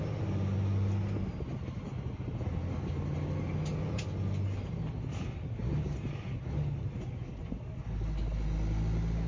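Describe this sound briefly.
Cummins ISX15 inline-six diesel in a Peterbilt 389 pulling hard on the highway, heard from inside the cab. The engine note eases off and picks up again a few times, and a faint high whistle rises and falls over it.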